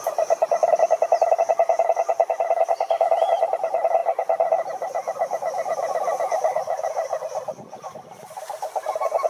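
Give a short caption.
Cane toads calling: long, steady trills of rapid pulses, low and purring, running almost without a break.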